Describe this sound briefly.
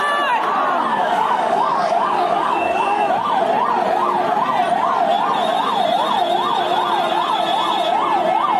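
Emergency vehicle siren on a fast warble.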